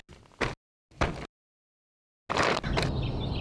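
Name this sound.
footsteps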